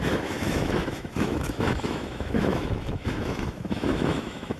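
Footsteps crunching through snow at a walking pace, about two steps a second.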